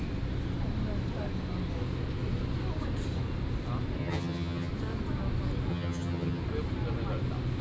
臺中火車站, Taichung City, Taiwan - In the station platform
In the station platform